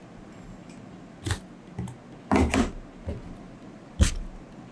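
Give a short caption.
Handling noises from a camera gimbal and its foam packaging tray: scattered clicks, knocks and rubbing.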